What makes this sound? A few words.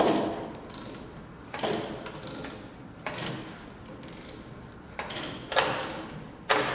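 metal clank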